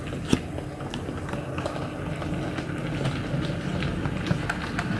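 HO-scale model steam locomotive running along the track: a steady low rumble of its motor and wheels with scattered light clicks at the rail joints, growing louder as it comes closer. One sharper click about half a second in.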